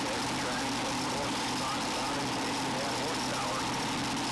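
A mini rod pulling tractor's engine idling loud and steady at the starting line, waiting to pull.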